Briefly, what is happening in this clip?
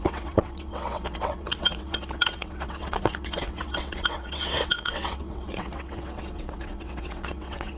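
Close-miked eating sounds: a person slurping and chewing noodles and food from a bowl, with frequent sharp mouth clicks and smacks. A faint steady hum runs underneath.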